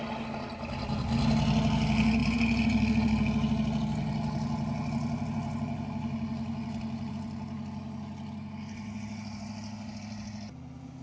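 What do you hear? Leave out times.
1972 GMC C15 pickup's engine catching and running.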